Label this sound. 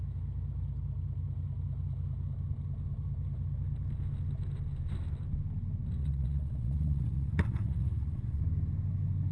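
boat engine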